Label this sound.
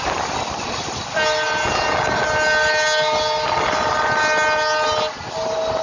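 train horn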